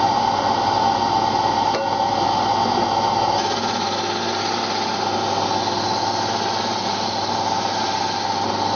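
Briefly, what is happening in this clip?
Mill-drill spinning a homemade sanding drum, with a Vax vacuum running for dust extraction, while a piece of wood is sanded against the drum. Steady machine noise with a held tone and a high hiss.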